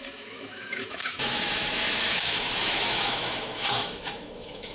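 Snap-off craft knife drawn through 30 mm XPS foam board along a steel rule: a steady scratchy rasp lasting a couple of seconds, starting about one and a half seconds in, with a sharp click in the middle and another near the end.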